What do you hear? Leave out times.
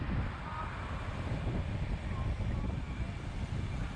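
Wind buffeting a GoPro's microphone on a road bike at speed, a steady low rumble mixed with road and traffic noise.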